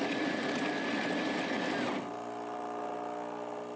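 Superautomatic espresso machine's built-in grinder grinding beans for a shot: a steady whir with a high whine, which cuts off about two seconds in. A lower, steady hum of the machine's pump then takes over as brewing begins.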